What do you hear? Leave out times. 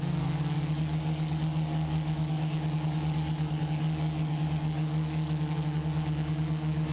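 VC 450 quadcopter's electric motors and propellers running in flight, heard from a camera on the frame: a loud, steady hum with several layered tones that shift slightly in pitch a few times.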